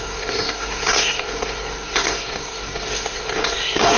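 Computer mouse button clicking as menus are pulled down: three short clicks about a second apart, over a low steady hum.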